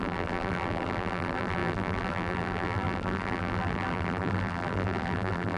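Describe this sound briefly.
A loud, steady motor drone very close to the microphone, overdriven.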